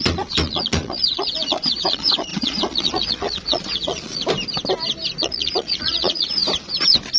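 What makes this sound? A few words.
chicken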